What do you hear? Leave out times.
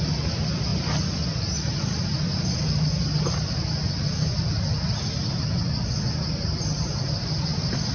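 Outdoor forest ambience: a steady high-pitched insect drone over a constant low rumble.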